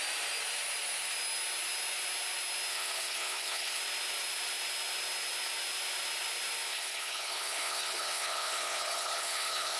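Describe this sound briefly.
Electric wood router running at full speed.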